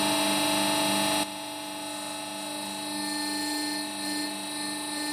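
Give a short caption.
Hydraulic press pump running with a steady hum and whine as the ram lowers onto an M8 bolt.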